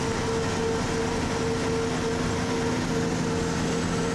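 Cab noise of a diesel tractor-trailer cruising on the interstate: steady engine drone and road noise, with a humming tone that drops out briefly now and then.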